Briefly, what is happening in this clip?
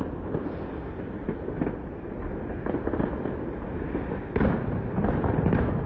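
Fireworks display heard from a distance, with shells bursting in frequent, irregular bangs over a steady rumble.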